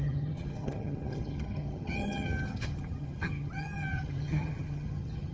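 Adult calico cat meowing three times, about a second and a half apart, each call rising and then falling in pitch.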